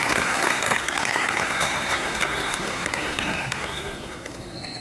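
Audience applauding, with sharp individual claps, dying away over the last second or two.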